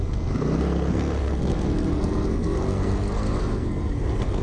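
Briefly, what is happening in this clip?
Single-cylinder off-road motorcycle engine heard from on the bike, revving up and falling back again and again as it is ridden over a rough dirt trail.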